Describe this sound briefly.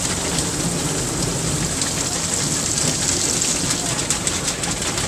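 Water jets and foam spraying and spattering steadily over a car's windshield and body in an automatic tunnel car wash, heard from inside the car, over a steady low rumble.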